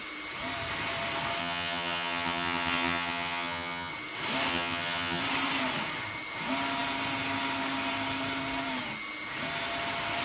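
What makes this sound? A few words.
RC excavator track drive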